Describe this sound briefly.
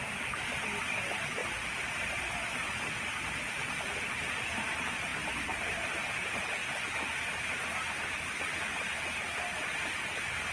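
Steady splashing of water from a garden fountain falling into a koi pond.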